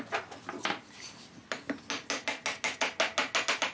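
A series of sharp taps: a few scattered ones at first, then an even, quick run of about five a second over the last two seconds.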